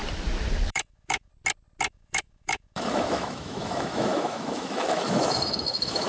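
Wind and small waves lapping on the lake shore. About a second in, the sound drops out for two seconds, with six sharp clicks. From about five seconds, a faint, rapid high-pitched beeping from a carp bite alarm signals a fish pulling on the line.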